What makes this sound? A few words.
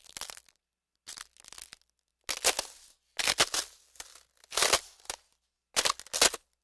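ice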